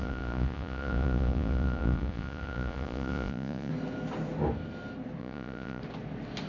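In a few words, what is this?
truck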